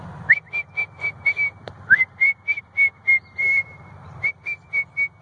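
A person whistling an imitation of a blue jay's morning call: three runs of short, clipped notes at one high pitch, about four a second. The first two runs open with an upward-sliding note.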